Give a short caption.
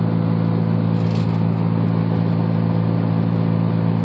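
1987 Mazda RX-7's naturally aspirated 13B two-rotor rotary engine, running through headers and straight pipes, cruising at a steady engine speed. It is a constant, even drone heard from inside the cabin.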